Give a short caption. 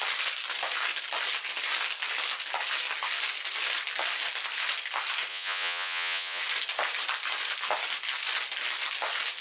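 Water from a submersible arching fountain jet splashing steadily into a pool and spattering onto the concrete deck as a stream of droplets, a dense patter of many small splashes.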